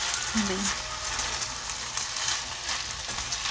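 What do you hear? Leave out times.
A ground beef and rice filling sizzling faintly in a frying pan while a spatula stirs and scrapes through it, making soft, repeated scraping strokes against the pan.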